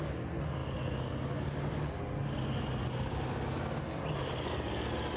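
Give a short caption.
Semi tractor's big diesel engine pulling hard at full throttle as the truck accelerates down the strip and passes close by; loud throughout, with its pitch shifting a few times. The heavy black smoke from the stacks shows it is under full load.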